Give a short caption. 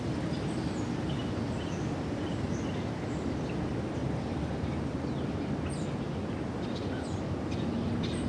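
Outdoor ambience: a steady rushing noise with scattered short bird chirps.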